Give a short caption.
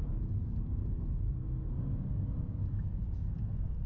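Interior cabin sound of a 2022 Mercedes-Benz GLE 350 4Matic on the move: a steady low road and tyre rumble under its 2.0-litre turbocharged inline-four.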